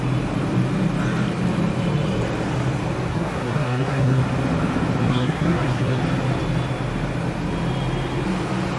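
Steady low rumbling background noise with no distinct events; the knife going through the soft cake makes no sound that stands out.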